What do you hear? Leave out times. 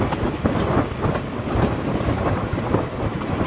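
Passenger train coach running at speed, its wheels rumbling and clattering over the track with scattered sharp knocks.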